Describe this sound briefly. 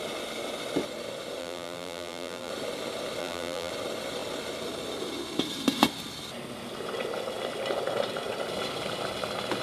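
Water boiling in a stainless steel steamer pot over a gas burner, a steady bubbling hiss.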